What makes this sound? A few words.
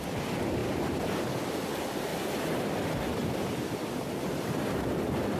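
ocean surf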